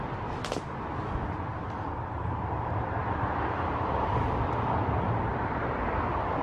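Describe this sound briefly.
Footsteps pushing through woodland undergrowth, leaves and brush rustling.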